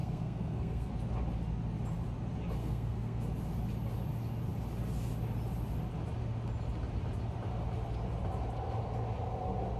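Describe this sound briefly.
Enshu Railway 2000 series electric train running at speed, heard from inside the cab: a steady low rumble of wheels on rail and a motor hum.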